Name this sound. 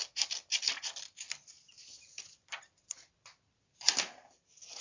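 scissors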